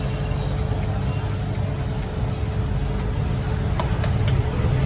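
Hard cheese being grated by hand with a small metal grater over a sandwich, with a few light clicks of the grater about four seconds in, over a steady low rumble of traffic.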